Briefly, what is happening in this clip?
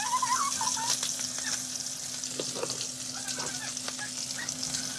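Chicken pieces sizzling as they shallow-fry in hot oil in a frying pan.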